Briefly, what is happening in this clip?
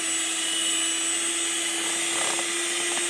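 Electric hand mixer whipping cream.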